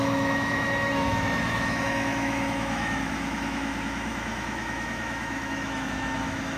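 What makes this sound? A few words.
truck engine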